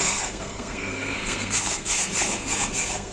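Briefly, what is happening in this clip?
Boilie rolling table being worked back and forth over carp-bait dough, its plates rubbing and scraping as the paste is cut into balls.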